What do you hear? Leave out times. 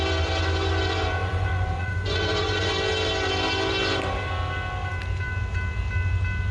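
Norfolk Southern freight locomotive's air horn sounding in repeated blasts over the steady low rumble of the train.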